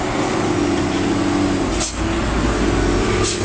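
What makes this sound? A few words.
truck engine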